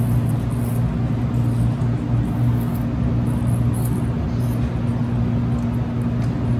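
A steady low hum, with faint brief high-pitched flecks of sound scattered over it.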